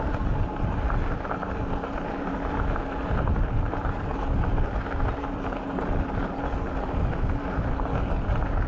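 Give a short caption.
Wind buffeting the microphone while riding a bicycle, over steady tyre and road noise.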